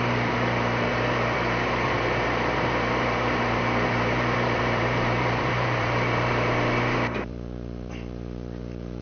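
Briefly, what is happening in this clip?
Engine lathe running with a reamer cutting inside the bore of a spinning metal workpiece: a steady machine hum mixed with a hissing cutting noise.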